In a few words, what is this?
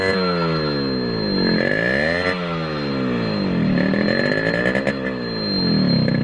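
motorcycle exhaust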